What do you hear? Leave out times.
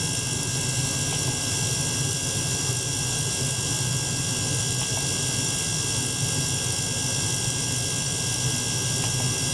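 Small ultrasonic cleaner running with water circulated through its tank by a small pump: a steady low hum under a cluster of steady high whining tones.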